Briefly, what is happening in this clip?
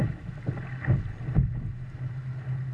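Water rushing and slapping against the hull of a Viper 640 sportboat sailing heeled through light chop, with frequent irregular splashes and knocks over a steady low rumble.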